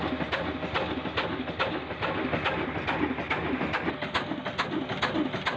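A roughly 100-year-old black-oil (heavy-oil) engine running a flour mill, beating out an even knock about three times a second. A bird coos over it several times.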